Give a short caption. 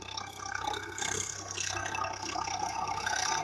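Swaraj 855 tractor's three-cylinder diesel engine running steadily under load while pulling a rotary tiller through a field.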